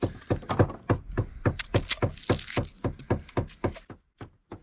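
Quick, even knife-chopping strokes, about five a second, with a short pause near the end.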